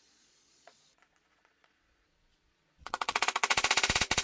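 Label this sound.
rattle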